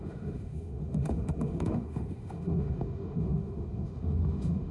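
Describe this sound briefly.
A big thunderclap, rumbling low throughout.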